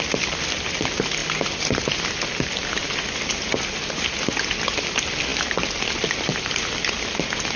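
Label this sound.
rain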